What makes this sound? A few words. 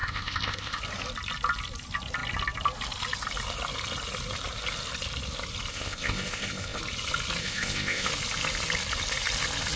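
frying pan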